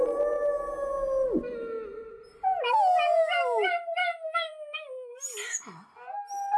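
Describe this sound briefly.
A series of wolf and dog howls, often several voices overlapping in a chorus, gliding up and down in pitch in separate bouts with short breaks between them.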